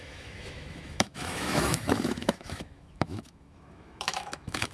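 Packing tape on a cardboard box being slit with a small plastic cutter: a scraping rasp for about three seconds with a few sharp clicks in it, then cardboard flaps rustling and snapping near the end as the box is pulled open.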